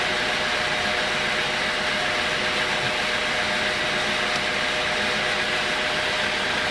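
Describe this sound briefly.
Homemade sawmill running steadily, giving an even mechanical noise with a few constant tones and no change in load.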